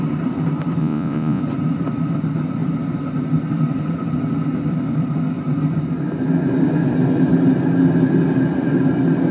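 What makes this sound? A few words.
gas burner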